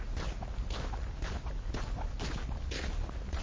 Berlin Karow, walking along river Panke, snow in the air and on the ground
(Sony PCM D50, DPA4060)
Berlin, Germany, February 2019